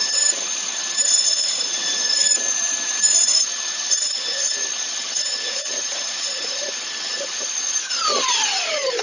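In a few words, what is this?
CNC router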